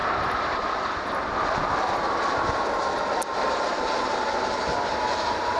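Jet engines of an Airbus A330-300 running close by on the runway: a steady rushing roar with a whine that slowly falls in pitch.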